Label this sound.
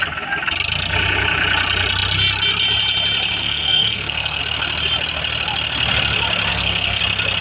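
tractor engine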